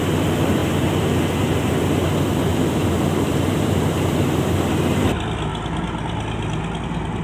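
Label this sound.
toy tractor motor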